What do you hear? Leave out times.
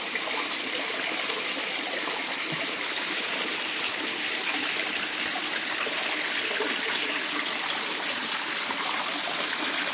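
Small pump-fed pond waterfall from an Aquascape Micro Pond Kit, with water spilling over rocks in a few thin streams into the pond: a steady splashing trickle.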